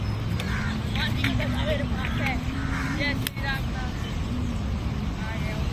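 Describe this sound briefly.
Many birds chirping and chattering in the trees.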